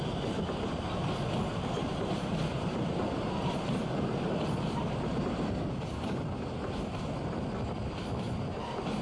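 Coaches of a narrow-gauge train rolling past on the rails, a steady rumble, with heavy wind buffeting the microphone.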